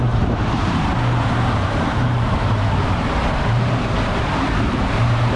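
Steady loud rush of water and wind on the microphone as a raft slides down the AquaMouse water-coaster tube.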